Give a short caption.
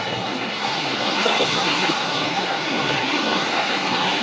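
Steady rushing noise with no distinct bird calls.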